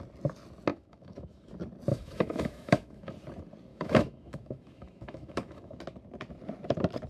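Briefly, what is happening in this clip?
Clear plastic blister packaging and its cardboard backing crinkling and crackling as hands work open a toy truck two-pack, with irregular sharp clicks and taps.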